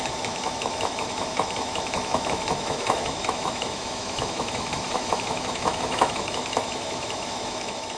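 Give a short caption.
Homemade hobby CNC milling machine running.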